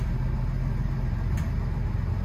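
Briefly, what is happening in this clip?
A bus running, with a steady low engine rumble. Occasional short sharp knocks and rattles come through it.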